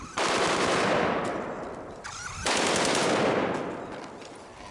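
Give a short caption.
Full-auto AK-47 rifle firing 7.62×39 mm rounds.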